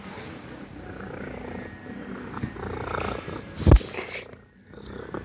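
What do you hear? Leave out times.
Domestic cat purring close to the microphone.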